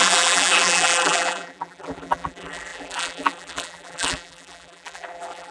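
Starter cranking the 1987 Alfa Romeo Spider's 2.0-litre four-cylinder engine over with the ignition disabled, for a compression test on the last cylinder; the cranking stops about one and a half seconds in. A few light knocks and clicks follow.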